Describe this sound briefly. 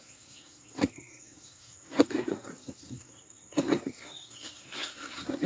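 Wet clothes being wrung and scrubbed by hand in a plastic tub of water: faint, irregular splashes and drips.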